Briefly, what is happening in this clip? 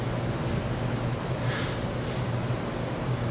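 Steady low hum and hiss of room tone.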